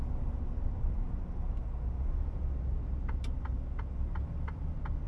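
Steady low drone of a Mercedes timber truck driving, heard inside the cab. About two and a half seconds in, the turn-signal indicator starts ticking evenly, roughly three ticks a second, as the truck prepares to turn off the road.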